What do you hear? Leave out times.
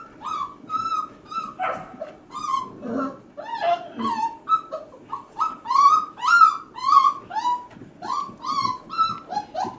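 Five-and-a-half-week-old F1b Goldendoodle puppies crying and whining.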